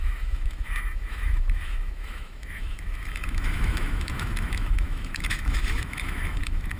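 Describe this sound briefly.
Skis hissing and swishing through deep powder snow on a fast descent, with a low rumble of wind on the microphone.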